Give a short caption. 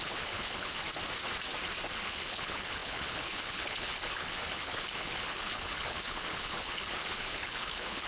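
Steady rain falling, a hiss dotted with many small drop ticks, with water dripping off the edge of the house roof.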